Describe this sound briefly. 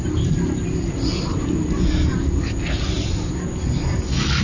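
Low steady background rumble with a few faint rustles of a nylon fishing net being handled as prawns are worked free of it.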